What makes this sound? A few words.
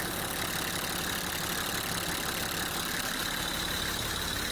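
diesel engine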